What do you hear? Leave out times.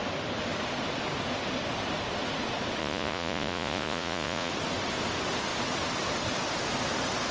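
Small waterfall cascading over rock into a pool: a steady, even rush of falling water.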